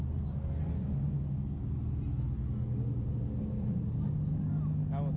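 Nissan 350Z 3.5-litre V6 engines and exhausts running at low revs as the cars roll slowly past. The steady low drone strengthens and rises slightly about four seconds in, as the dark blue car comes by.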